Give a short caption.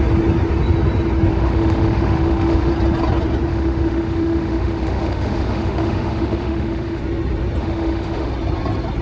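Class 37 diesel locomotive's English Electric V12 engine running as it pulls away slowly with a coach in tow, with a steady low rumble throughout.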